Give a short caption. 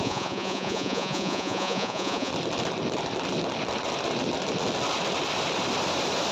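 Firecrackers packed into a burning Ravana effigy going off in a dense, steady crackle, the many small bangs running together into a continuous hiss.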